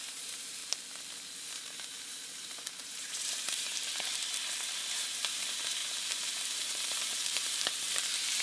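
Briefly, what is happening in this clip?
Duck breasts searing fat side down in canola oil in a Lodge cast-iron skillet over medium-high heat: a steady sizzle with scattered pops and crackles.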